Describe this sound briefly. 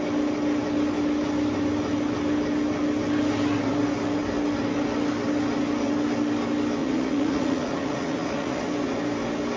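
Cotton candy machine's spinning head motor running with a steady hum while it spins sugar into floss.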